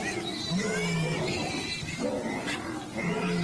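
Animal cries from a leopard grappling with a warthog: a string of harsh, drawn-out calls, each lasting up to about a second, some held steady and some bending in pitch.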